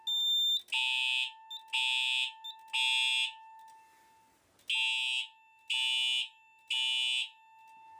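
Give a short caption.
Simplex fire-alarm horn and chime sounding the temporal-3 evacuation pattern.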